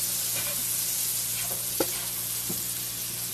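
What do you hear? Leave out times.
Wild mushrooms sizzling as they sauté in butter in a frying pan, with a spatula scraping and knocking against the pan as they are stirred.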